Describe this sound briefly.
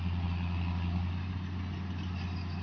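John Deere 6620 tractor's six-cylinder diesel engine running steadily under load as it pulls a Claas Rollant 255 round baler-wrapper through the hay, growing louder as it comes closer.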